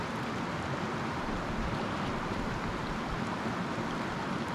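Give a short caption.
Mountain river rushing over a rocky riffle: a steady, even rush of water.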